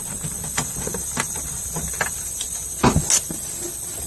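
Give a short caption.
Small clicks and taps of a screwdriver and hands working on the plastic chassis of a disassembled Epson L360 printer as a screw is taken out.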